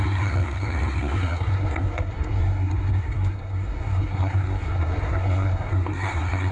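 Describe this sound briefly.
Wind buffeting a bike-mounted action camera's microphone while riding, with tyre rumble on the asphalt. It is a loud, steady low rumble with no breaks.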